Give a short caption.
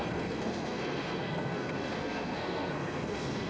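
Steel-wheeled coal hopper cars of a freight train rolling past close by: a steady loud rumble with the clickety-clack of wheels over the rail joints. Steady high-pitched wheel squeal rides over it.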